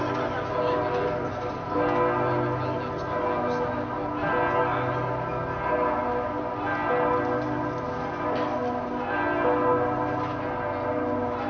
Mitte, Berlin, Germany - Museum Insel